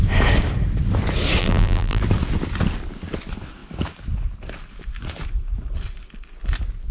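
Hikers' footsteps on a rocky mountain path, with irregular sharp taps of trekking poles, over a low rumble that is loudest in the first half.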